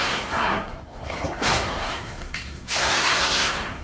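Water from a hose splashing onto a heap of gravel, wetting the aggregate for a concrete mix. It comes in three surges with quieter gaps between.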